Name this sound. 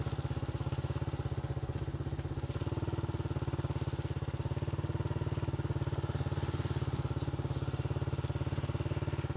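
motorcycle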